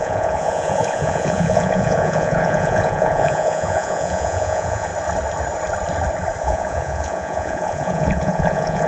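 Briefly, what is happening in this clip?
Underwater sound on a scuba dive, picked up by a camera in its housing: a steady muffled wash with low bubbling rumbles that swell and fade several times, from divers' regulator exhaust bubbles.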